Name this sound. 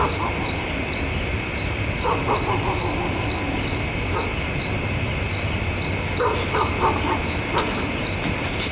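cricket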